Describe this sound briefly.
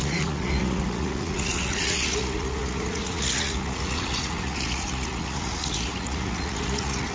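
Small river waves lapping and splashing against the stony bank of the Rhine, over a low steady engine hum.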